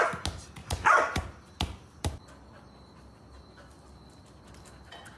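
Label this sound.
dog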